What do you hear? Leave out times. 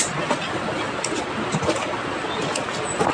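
Wood campfire crackling.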